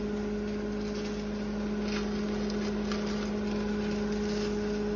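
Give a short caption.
Coal grinding mill running, driven by its electric motor through a belt.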